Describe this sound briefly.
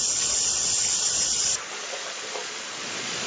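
Steam hissing from a clamped aluminium pressure pot.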